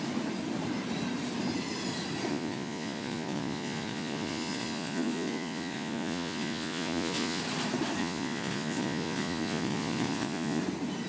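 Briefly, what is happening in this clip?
Double-stack container freight train of articulated well cars rolling past: a loud, steady rumble of wheels on rail with clickety-clack over the rail joints and a high wheel squeal at times.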